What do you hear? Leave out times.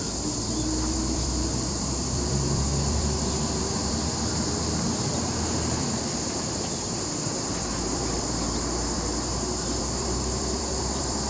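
A steady, high-pitched chorus of insects.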